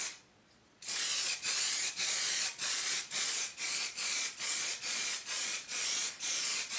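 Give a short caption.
Aerosol spray can of grey filler primer hissing.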